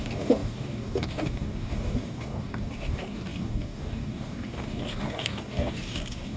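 Steady low rumble of water and wind around a fishing kayak on the water, with a few faint knocks and clicks now and then.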